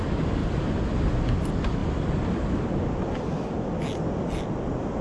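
Wind buffeting the microphone over the rumble of breaking surf. A couple of faint ticks come midway, and two short scratchy sounds come about four seconds in.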